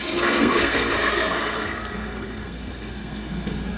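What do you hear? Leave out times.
American Standard Cadet pressure-assisted toilet flushing.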